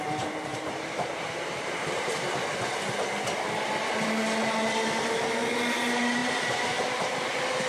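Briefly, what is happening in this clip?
Electric multiple unit (Class 320 leading, Class 318 on the rear) running along the platform: a loud, steady rumble of wheels on rails under several whining tones that drift slowly lower.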